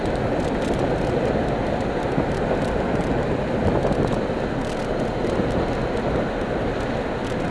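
Steady road and engine noise heard from inside a moving car's cabin, an even rumble with no sharp changes.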